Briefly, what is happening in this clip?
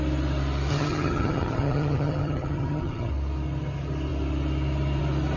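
SANY SY75C-9 crawler excavator's diesel engine running steadily with a deep hum while the machine travels on its steel tracks.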